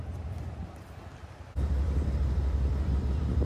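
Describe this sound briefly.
Wind buffeting the microphone as a steady low rumble.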